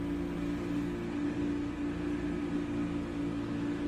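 Motorboat engine running steadily at cruising speed, a constant even drone, over a low rush of wind and water.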